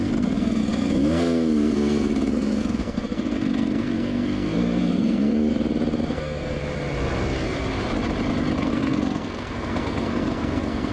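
Off-road vehicle engine running under load on a dirt trail. Its note dips and climbs again about one and a half seconds in and rises again around five seconds in as the throttle is worked, then runs steadily.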